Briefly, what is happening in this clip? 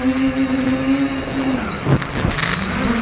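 SK450KK2 quadcopter's electric motors and propellers whining steadily, the pitch rising and falling as the throttle changes.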